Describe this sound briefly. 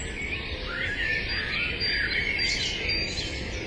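Small songbirds chirping and twittering in a busy, overlapping chorus, with a thin steady high tone and a low, even background hum beneath them.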